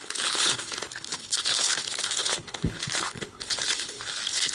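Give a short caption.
Bubble wrap crinkling and rustling in irregular bursts as hands pull it off a boxed CD album, with a few sharper crackles.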